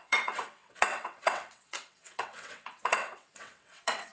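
An orange being rubbed across a metal hand grater to zest it: a rhythmic scraping of short, uneven strokes, about two to three a second.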